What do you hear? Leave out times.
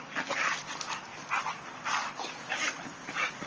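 Two pit bulls rough-housing in play, their breathing and short vocal noises coming in quick, irregular bursts.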